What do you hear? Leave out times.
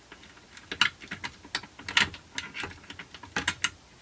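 Irregular light clicks and clacks of metal chainsaw parts being handled as a piston, wrist pin and cylinder are fitted by hand onto a Husqvarna 372XP-clone crankcase.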